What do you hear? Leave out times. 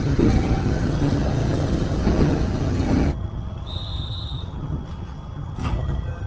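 Electric train at a platform with its sliding doors closing, over the running noise of the train and short chime-like tones.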